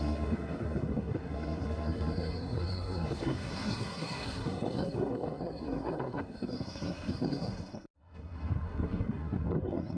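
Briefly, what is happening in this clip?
Freight train led by a diesel locomotive passing close by.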